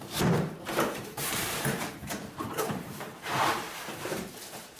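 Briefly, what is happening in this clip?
Cardboard box and plastic wrapping being handled as a heavy item is lifted out: irregular knocks and thumps on the cardboard, mixed with rustling and crinkling.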